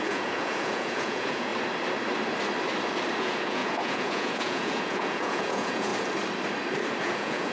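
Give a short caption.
Empty coal cars of a BNSF coal train rolling past.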